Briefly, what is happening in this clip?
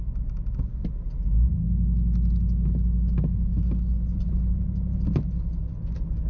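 2021 Chevrolet Silverado Trail Boss pickup crawling off-road.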